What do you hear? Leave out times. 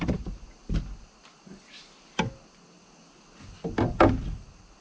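Irregular wooden thunks and knocks as a 2x4 brace board is handled and set against the upright studs of a newly framed wall.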